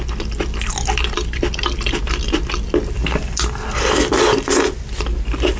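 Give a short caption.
Close-miked wet eating sounds: saucy chewing and lip smacking of butter-sauced crab meat, a dense run of sticky clicks and squishes, over a steady low hum.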